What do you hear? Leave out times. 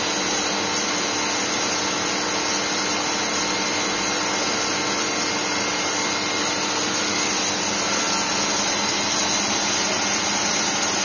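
CNC wire-cut EDM machine running: a steady, unchanging hum and hiss with a few steady tones in it.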